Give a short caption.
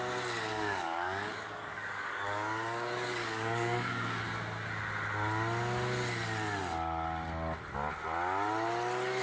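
Handheld brush cutter engine cutting standing rice stalks.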